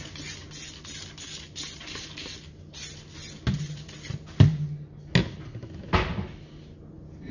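Trigger spray bottle squirting cleaning liquid onto a stainless steel sink in quick strokes, about three squirts a second, stopping about three seconds in. Then a few sharp knocks, the loudest in the middle.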